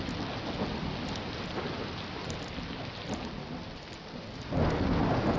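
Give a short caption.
Heavy rain falling steadily, with three long rolls of thunder.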